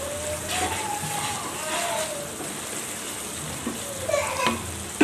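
Onion-tomato masala sizzling in oil in a frying pan while a wooden spatula stirs it, with a couple of sharp knocks of the spatula near the end.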